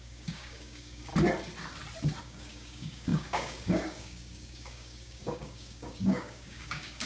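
A Weimaraner and a pug play-fighting: a string of short, sudden scuffling and snorting dog noises, about eight in all, the loudest about a second in.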